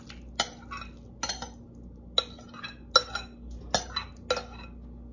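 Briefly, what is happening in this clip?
A metal spoon scrapes and knocks against a glass mixing bowl and an enameled cast-iron Dutch oven as cooked vegetables are spooned into the pot.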